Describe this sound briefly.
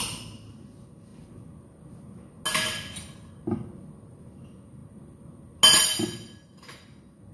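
Dishes and a metal pot clinking as they are dried by hand and set down on a dish rack: a few sharp clinks, each with a short ring, spread out with pauses between them.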